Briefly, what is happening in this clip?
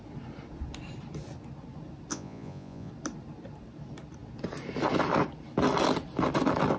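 X-Acto craft knife blade cutting and scraping copper foil along the edge of a small glass piece, trimming off an uneven overhang of foil. A few faint ticks.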